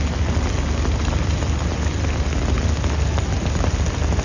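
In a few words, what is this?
rain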